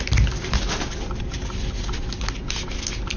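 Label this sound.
card pack wrapper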